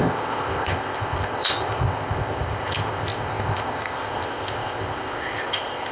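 Irregular soft clicks and smacks of fingers picking the last grains of rice off a metal plate and being licked clean, about eight sharp ones spread through, the loudest just after the start.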